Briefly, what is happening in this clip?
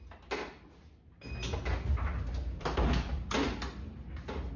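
Household doors being handled and shut: several separate knocks and thumps.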